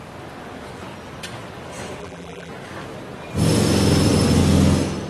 borers digging the entrance to a private parking in a public pedestrian zone - at the cost of citizens; erased trees and most of pavement